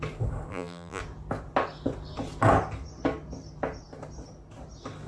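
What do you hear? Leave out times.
Spatula stirring a dry flour, cornstarch and spice mix in a glass bowl.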